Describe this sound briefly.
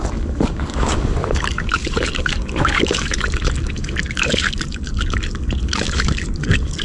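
Water trickling in wet, soggy mud: a steady, fine crackle of small wet ticks.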